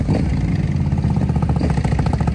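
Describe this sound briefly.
Can-Am Renegade ATV V-twin engines running and being revved on a dirt drag strip.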